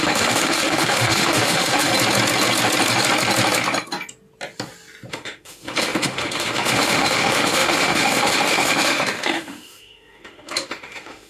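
Sewing machine running at a fast steady pace, stitching lace trim onto net fabric, in two runs: it stops about three and a half seconds in, starts again a couple of seconds later and stops near the end, followed by a few faint clicks.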